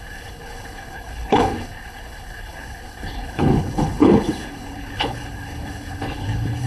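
Clicks and knocks of hands working on the open driver's door of a Suburban, handling its parts: one sharp loud snap about one and a half seconds in, a cluster of knocks around four seconds, then a couple of lighter clicks.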